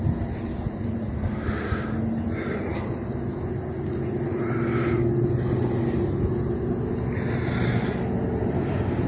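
Outdoor summer ambience: crickets chirping in a steady, high, pulsing trill, with a few faint short calls and a low steady hum underneath.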